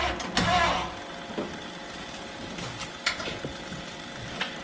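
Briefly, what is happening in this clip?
Scattered metallic clanks, clicks and knocks from a cattle hoof-trimming crate with a cow restrained in it, over a steady low hum.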